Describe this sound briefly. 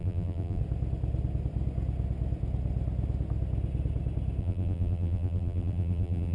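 2004 Harley-Davidson Sportster 883 Custom's air-cooled 883 cc V-twin idling steadily while the bike stands at a stop.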